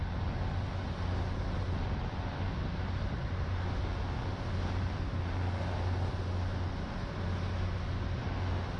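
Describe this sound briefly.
Pilot boat running under way, heard on board: a steady low engine drone with rushing noise and wind buffeting the microphone.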